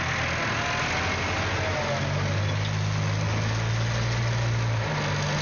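Diesel engine of a front-loader farm tractor running close by, its pitch shifting a few times as the throttle changes while the loader works.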